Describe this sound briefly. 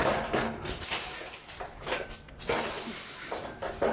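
Manual pallet jack being pulled and steered across a concrete floor, its steel frame, forks and wheels clattering and clinking.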